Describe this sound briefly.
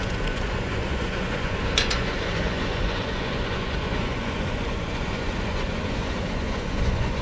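Steady rumbling outdoor background noise.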